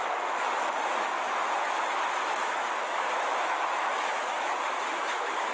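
Hurricane-force wind and driving rain, a loud, steady rushing roar.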